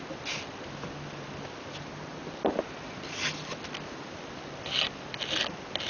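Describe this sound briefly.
Nail stamping on a metal image plate.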